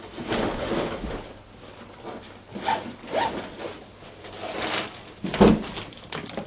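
Cloth and nylon rustling as a backpack is handled and pulled off over the head, then a chip bag crinkling as it is pulled open, in several short irregular bursts. A single sharp thump near the end is the loudest sound.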